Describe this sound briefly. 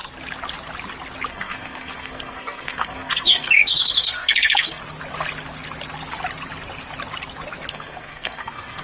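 Common nightingale singing.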